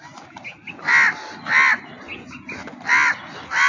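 A crow cawing: four harsh caws in two pairs, the first about a second in and the second pair about three seconds in.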